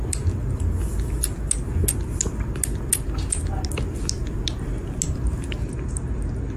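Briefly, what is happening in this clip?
A kitten suckling milk from a feeding bottle's teat.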